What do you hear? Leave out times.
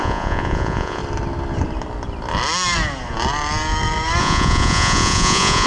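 SCZ 29cc reed-valve two-stroke engine of a gas-powered HPI Baja RC car, revving up and down again and again as it is driven.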